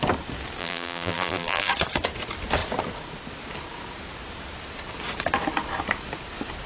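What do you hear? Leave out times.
A folded paper leaflet being handled and unfolded: scattered bursts of paper rustling and crinkling, with a handful of sharp snaps and clicks between quieter pauses.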